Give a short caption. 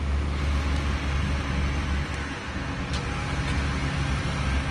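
Steady low rumble of road traffic, a motor vehicle's engine hum running throughout.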